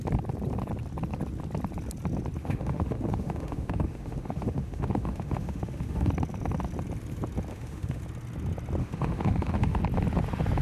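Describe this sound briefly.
Wind buffeting the microphone of a camera riding on a moving bicycle: a continuous low rumble with frequent short knocks and rattles from the bike and road surface.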